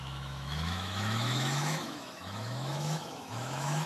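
Toyota Land Cruiser hardtop's engine revved hard again and again under load in deep mud, each rev rising in pitch and falling away, about four times.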